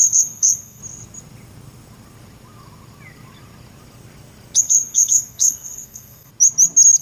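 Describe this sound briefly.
Blue-crowned hanging parrot calling.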